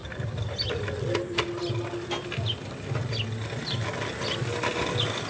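A scooter rolling over brick pavers, its wheels and frame giving a steady mechanical rattle with light clicking.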